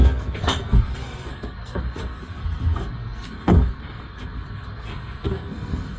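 A few sharp knocks and thumps, the loudest about half a second and three and a half seconds in, over a steady low rumble.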